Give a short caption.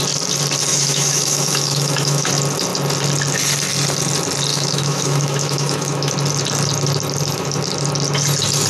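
Eggplant pieces sizzling in hot oil in a kadai as they finish frying and are lifted out with a spatula, over a steady low hum.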